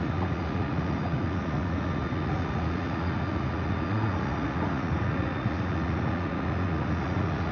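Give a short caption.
Alstom NS-93 metro train standing at a station platform, heard inside the driver's cab: a steady hum and hiss from its onboard equipment, with a thin steady whine above it.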